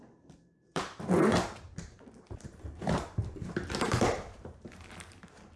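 Cardboard shipping box being handled and its top flaps pulled open: a series of loud crackling, scraping bursts that start abruptly about half a second in.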